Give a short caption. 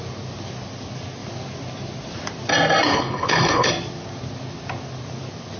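Microwave oven door clicking open.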